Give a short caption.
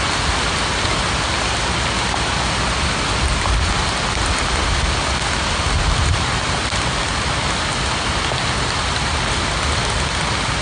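Steady rain falling on open water and the leaves of trees: an even hiss with scattered sharper drip ticks.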